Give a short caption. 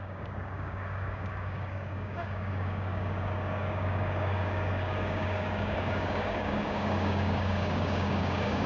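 Adtranz DE2000 diesel locomotive hauling an InterCity train past.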